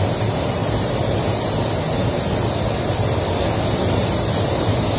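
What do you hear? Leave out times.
Gravity-feed paint spray gun hissing as it sprays base coat at low air pressure.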